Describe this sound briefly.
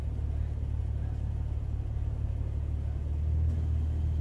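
Toyota Tacoma's engine idling with a steady low rumble.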